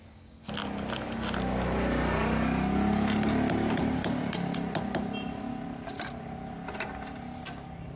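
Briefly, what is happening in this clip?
A quick run of about ten sharp knocks from bamboo parts being worked by hand.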